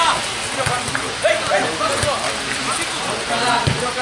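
Several voices calling out, with a few sharp knocks in between, the loudest near the end.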